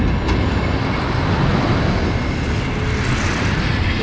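Snow slab avalanche sliding down a slope: a loud, steady, deep rumbling rush with no distinct strokes.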